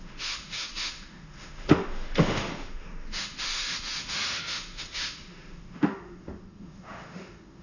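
Aerosol can of Angelus mink oil spraying: a few short hissing bursts about half a second in, then a longer pulsing spray of about two seconds, with a few knocks from handling the can and shoe between.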